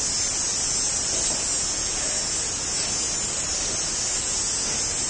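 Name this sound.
bird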